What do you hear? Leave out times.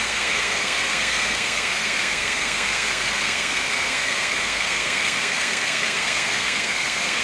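Heavy rain pouring steadily on trees, leaves and paving: a dense, even hiss. Gusts of wind add low rumbles now and then.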